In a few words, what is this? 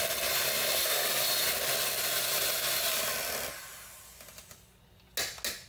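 hand mixer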